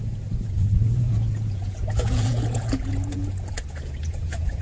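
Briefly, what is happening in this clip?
Water sloshing against the hull of a small wooden fishing boat, under a steady low rumble, with a few knocks of handling on the boat.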